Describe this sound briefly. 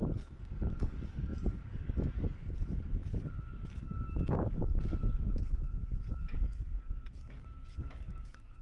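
Wind buffeting the microphone in gusts, with footsteps in snow.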